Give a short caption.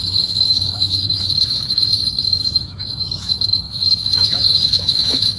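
Night insects in a steady, unbroken high chorus.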